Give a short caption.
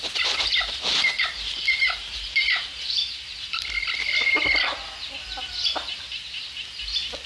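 Hybrid red junglefowl rooster and chickens clucking with many short calls.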